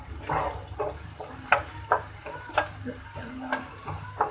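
Wooden spoon stirring chopped onion and cumin frying in a little oil in a steel kadai: irregular scrapes and knocks of the spoon against the pan, roughly one a second, over a faint sizzle.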